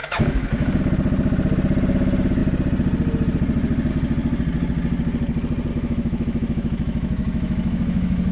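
Arctic Cat 700 EFI ATV's Suzuki-built single-cylinder engine starting right at the beginning, catching at once and settling into a steady, evenly pulsing idle.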